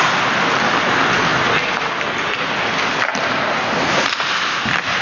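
Ice hockey play: a steady hiss of skates scraping the ice, with several sharp clacks of sticks and puck spread through the middle and end.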